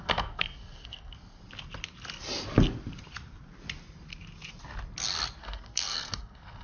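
Small metal clicks and clinks as the chain and bar are fitted onto an Echo chainsaw, with a sharper knock about two and a half seconds in. From about four and a half seconds in come three short bursts of ratcheting as a tool turns on the saw's bar nuts.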